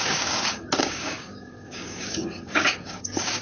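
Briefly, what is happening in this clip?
Wire whisk beating a thick besan and mashed red lentil batter in a plastic tub: irregular clicks and taps of the wires against the tub's sides over a wet scraping.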